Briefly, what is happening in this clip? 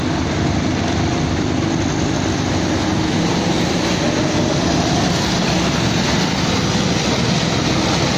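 Go-kart engines running steadily around the track, a small-engine drone with the pitch rising and falling as drivers work the throttle.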